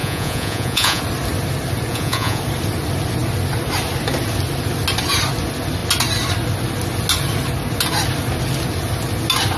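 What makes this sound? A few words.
wok stir-frying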